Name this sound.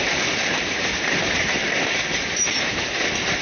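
train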